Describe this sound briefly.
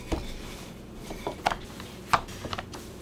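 Handling sounds while cutting English muffin dough: a round cutter pressed through the dough and scraping and rubbing on a floured wooden board, with scattered sharp knocks.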